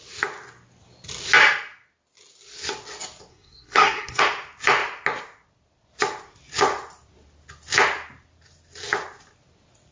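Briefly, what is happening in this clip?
Chef's knife slicing an onion on a wooden cutting board.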